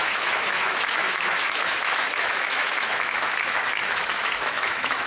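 An audience applauding steadily: many people clapping at once.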